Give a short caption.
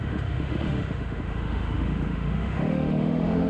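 Dirt bike engine under way on a rough trail, its pitch rising and falling as the throttle is opened and shut, easing off briefly several times, with rattling from the bike over the bumps.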